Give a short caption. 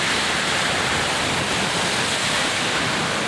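Ocean surf.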